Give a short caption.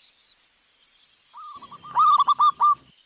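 Zebra dove (perkutut) cooing.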